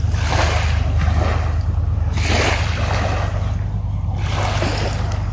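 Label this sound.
waves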